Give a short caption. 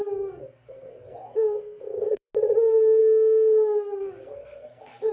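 Ringneck dove (puter pelung) cooing.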